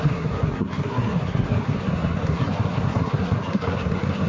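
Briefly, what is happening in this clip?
1936 Ford pickup's flathead V8 idling steadily, heard close to the undercarriage and the chrome tailpipe of its dual exhaust, a fast even pulsing with no revving.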